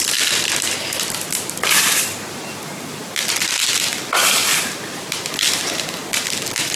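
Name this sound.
sprinkles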